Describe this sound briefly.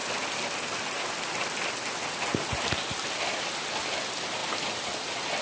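Downpour: heavy rain falling steadily on a wet gravel road and grass, an even rush of noise throughout.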